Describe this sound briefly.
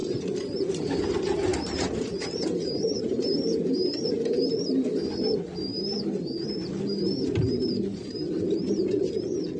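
Many racing pigeons cooing together in their loft, a continuous, layered low cooing from several birds at once.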